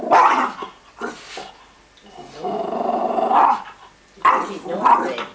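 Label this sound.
dog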